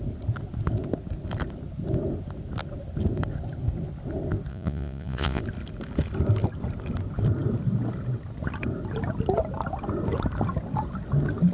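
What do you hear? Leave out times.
Muffled underwater gurgling of bubbles and moving water, heard through an underwater camera.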